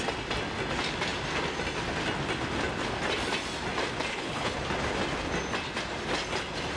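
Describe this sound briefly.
Freight train wagons rolling past, their wheels clattering steadily over the rail joints.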